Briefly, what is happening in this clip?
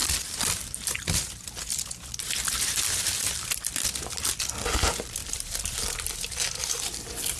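Clear edible starch-film 'tape' (oblate) being crumpled and pulled apart close to the microphone: a dense run of irregular crinkles and crackles.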